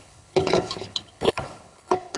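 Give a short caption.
Irregular metallic clinks, clicks and knocks from a stand mixer's stainless-steel bowl and whisk attachment being handled and fitted; the mixer is not running.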